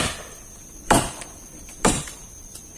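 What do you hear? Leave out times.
Blade chopping into dry wood.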